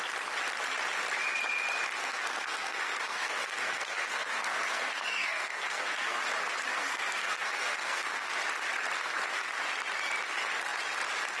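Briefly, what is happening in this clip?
Audience applauding steadily after a choir performance, with no break.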